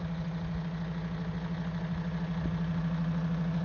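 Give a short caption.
MAN TGX 26.480 truck's straight-six diesel idling steadily, a constant low hum that swells and dips slightly a few times.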